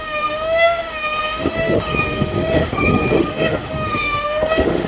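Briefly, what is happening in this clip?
Loud drone of a Bermuda kite's hummer vibrating in the wind: one steady buzzing tone that wavers slowly up and down in pitch.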